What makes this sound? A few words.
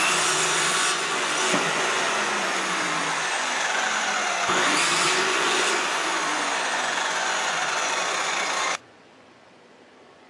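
table saw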